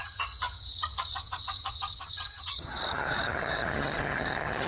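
A run of short, quick animal calls, several a second, for about three seconds, then the steady hiss of rain comes in and grows louder.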